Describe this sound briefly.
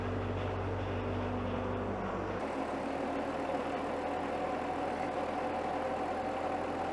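Bobcat S185 skid-steer's diesel engine idling steadily.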